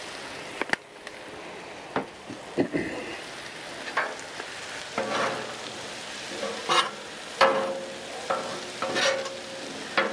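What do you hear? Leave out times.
Mushrooms sizzling in oil on a Blackstone flat-top griddle, while a metal spatula scrapes and clacks against the steel cooktop as it turns them.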